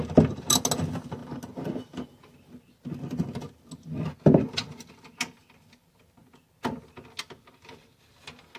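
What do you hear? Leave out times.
Scattered knocks and rubbing as a hand feels for a chassis bolt.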